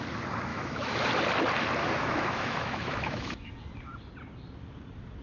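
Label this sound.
waves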